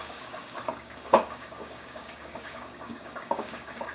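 Long wooden stick stirring and pressing thick asida flour dough in a steel pot, with wet stirring sounds and irregular knocks of wood against the pot, the loudest about one and a half seconds in.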